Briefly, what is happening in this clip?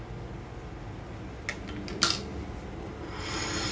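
Small kitchen handling noises.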